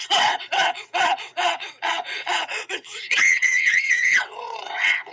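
Women's voices making silly vocal noises: a quick string of short yelps and grunts, then a loud, high-pitched held scream for about a second past the halfway mark, trailing off into lower noises.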